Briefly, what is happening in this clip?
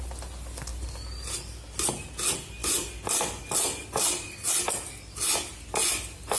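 Ginger being scraped against the toothed coconut-scraper head of an aruvamanai (traditional bladed cutting board) to strip its skin.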